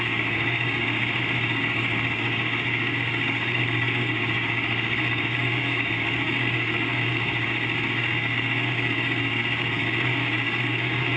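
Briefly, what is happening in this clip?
Modified race car's V8 engine heard from inside the cockpit, idling steadily.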